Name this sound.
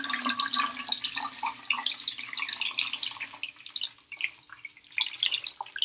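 pouring water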